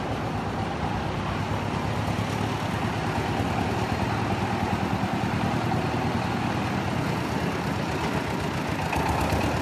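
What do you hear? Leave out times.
Diesel engines of concrete-pumping machinery running steadily, a continuous loud drone with a low steady hum.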